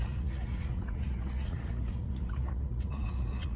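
People chewing and sipping food and drink, faint small mouth noises, over a steady low hum in a car's cabin.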